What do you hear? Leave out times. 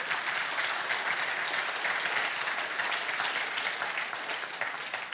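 An audience applauding.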